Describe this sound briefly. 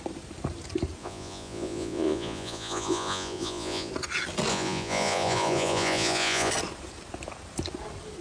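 Soft freezer frost being crunched and scraped close to the microphone, in irregular crackly bursts with a few sharp clicks.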